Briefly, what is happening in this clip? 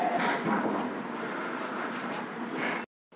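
Toothbrush bristles scrubbing dust off a hard drive's circuit board.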